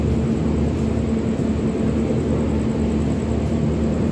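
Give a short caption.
Steady low hum of a stopped train's diesel engine.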